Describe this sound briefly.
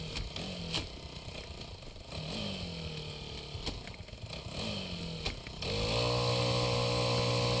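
ATV engine being ridden, revving up and down as the throttle is worked, its note repeatedly rising and falling.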